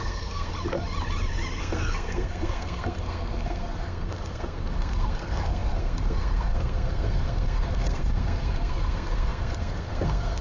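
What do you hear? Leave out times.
Small waves lapping against a fishing kayak's hull, with a steady rumble of wind on the microphone and scattered light clicks and faint squeaks.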